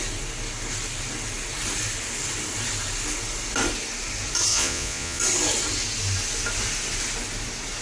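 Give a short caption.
Chicken pieces sizzling in hot oil in a metal wok, with a steady hiss. A metal spatula scrapes and knocks against the pan in repeated short clicks as the pieces are stirred and turned.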